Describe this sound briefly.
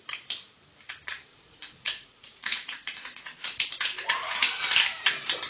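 Mustard seeds popping in hot oil in an iron kadai.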